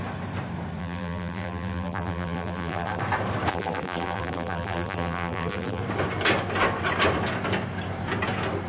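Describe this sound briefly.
Hitachi Zaxis 200 excavator's diesel engine running steadily as the machine digs.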